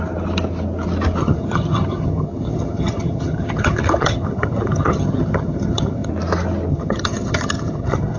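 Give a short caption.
Cardboard knife packaging being pulled and torn open by hand, with scattered crinkles, scrapes and sharp clicks over a steady low hum.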